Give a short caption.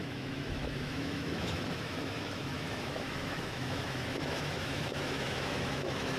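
Toyota Tacoma pickup crawling over a loose rocky trail and passing close by: a steady low engine hum that grows louder as it nears.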